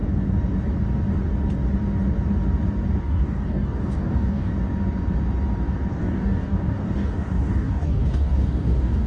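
Steady low rumble and drone of a vehicle in motion, heard from inside, with a faint steady whine that fades out about seven and a half seconds in.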